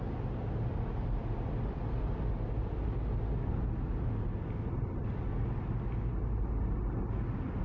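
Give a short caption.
Steady road rumble of a car driving along an expressway, heard from the moving car, with traffic alongside.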